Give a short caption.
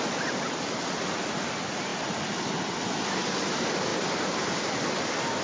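Small waves breaking and washing up a sandy beach in a steady hiss, with faint voices of people in the background.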